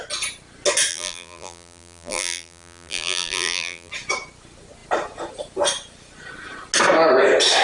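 Metal rotisserie spit and its forks clinking and scraping as they are adjusted and tightened on a trussed capon, in short irregular clicks, with a longer, louder clatter near the end.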